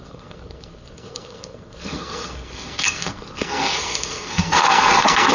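Thin clear plastic bag crinkling as it is picked up and handled, starting faintly about three and a half seconds in and growing loud near the end, after a quiet stretch with a light click or two.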